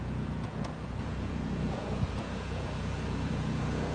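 Pressure washer's engine running steadily: a constant low drone with a hiss over it.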